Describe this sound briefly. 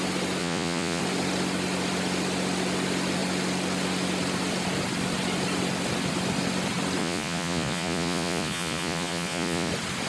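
Large crawler bulldozer's diesel engine running at a steady, unchanging pitch under a constant hiss of noise.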